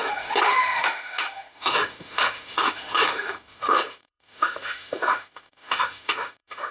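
A dozen or so faint, irregular taps and scrapes of a wooden spoon against an aluminium pot and colander as boiled cocoyam leaves are scraped out. Right at the end a pour of palm oil into an aluminium pot begins.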